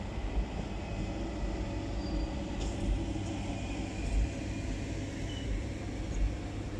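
VR double-deck InterCity coaches rolling past at low speed: a steady low rumble of steel wheels on the rails, with a few faint clicks.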